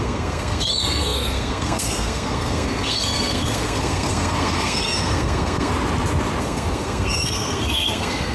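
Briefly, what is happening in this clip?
City ambience: a steady low rumble of traffic.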